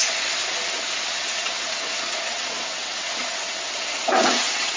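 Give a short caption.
Cubed potatoes sizzling as they deep-fry in hot mustard oil.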